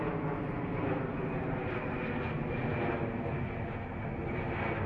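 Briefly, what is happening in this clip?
Il-76MD-90A transport jet flying past overhead, its four PS-90A turbofan engines making a steady, loud jet noise.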